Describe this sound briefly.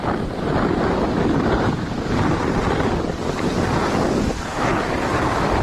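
Wind buffeting the microphone of a camera carried on a ski run, a loud, uneven rush with low rumble, over the hiss of skis sliding on snow.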